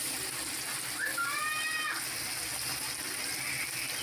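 Pot of pork and bok choy soup boiling with a steady bubbling hiss. About a second in, a short high call with an arching pitch, like a cat's meow, lasts about a second.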